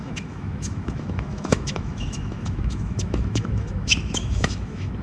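Tennis rally on a hard court: sharp pops of the ball coming off the rackets and bouncing, the loudest near the start and about one and a half seconds in. Sneakers squeak briefly twice as a player changes direction.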